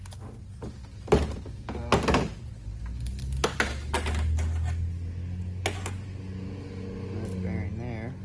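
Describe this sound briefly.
Metal transmission parts, the clutch drums and gear sets of a 6L90E automatic transmission, knocking and clinking as they are handled and set down on a metal workbench: a dozen or so sharp knocks at irregular intervals. A steady low hum runs underneath.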